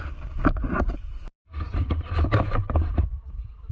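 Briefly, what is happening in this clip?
Wind buffeting the microphone with the scrape of sliding over snow, coming in irregular gusts.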